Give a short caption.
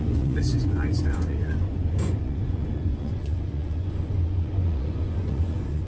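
Vehicle engine and road rumble heard from inside the cab while driving slowly along a narrow, winding lane.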